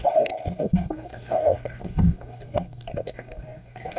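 Water swirling and bubbling heard underwater through a GoPro's waterproof housing as a swimmer moves past it, with a steady low hum underneath and several louder sloshes.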